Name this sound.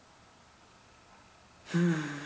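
table knocks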